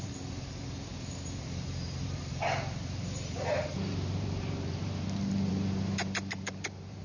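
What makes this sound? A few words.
puppy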